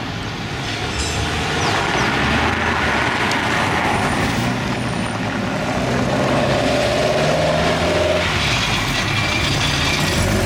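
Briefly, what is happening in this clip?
Several cars driving past one after another, the engine and tyre noise of each swelling as it nears and fading as it goes away.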